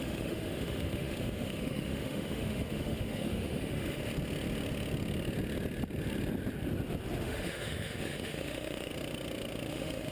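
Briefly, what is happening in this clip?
Sodi SR4 kart's four-stroke engine running hard at racing speed, heard close up from the kart itself. The engine note changes briefly a few times as the driver lifts off and gets back on the throttle for the corners.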